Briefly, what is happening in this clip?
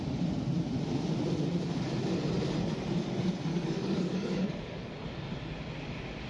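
Train running on rails: a steady rumble with a few clicks.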